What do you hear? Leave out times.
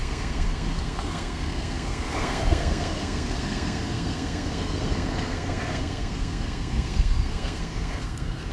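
Low steady outdoor rumble with no clear events.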